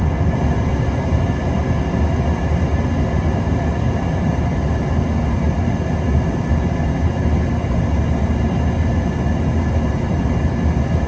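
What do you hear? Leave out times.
Cabin noise inside an Embraer ERJ-145XR from a rear seat: its rear-mounted Rolls-Royce AE 3007 turbofans run steadily, a deep rumble with a steady engine whine on top.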